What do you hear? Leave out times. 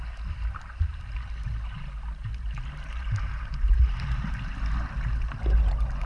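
Underwater sound picked up by a snorkeller's camera.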